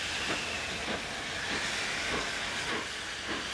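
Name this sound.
steam locomotive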